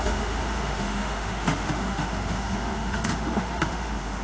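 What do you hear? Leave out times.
Kobelco hydraulic crawler excavator's diesel engine running steadily under load as the bucket digs through rocky soil, with scattered clicks and knocks of stones against the steel bucket.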